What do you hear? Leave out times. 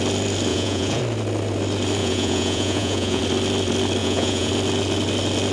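Yamaha XS650 parallel-twin engine of a vintage racing sidecar running steadily.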